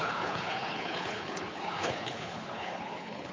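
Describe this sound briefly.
Volleyballs being hit and bouncing on a hardwood gym floor: scattered sharp knocks throughout. Players' voices chatter indistinctly beneath them, in a large gym.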